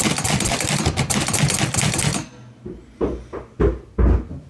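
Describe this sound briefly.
Olivetti Lettera 32 manual portable typewriter being typed on.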